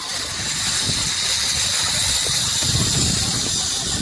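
Zip-line trolley pulleys running along a steel cable during a descent: a loud, steady high hiss-whir that starts suddenly and carries on, with a low rumble underneath.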